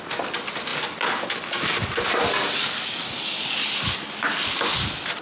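Kitchen utensils being handled: soft scraping and rubbing with a few scattered light knocks, as during food preparation.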